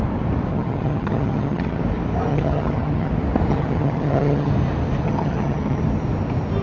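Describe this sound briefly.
Tennis rackets striking the ball during rallies.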